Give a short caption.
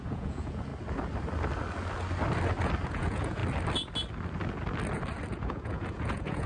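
Wind buffeting the microphone over the TVS Ntorq 125 scooter's single-cylinder engine running as it speeds up along a lane.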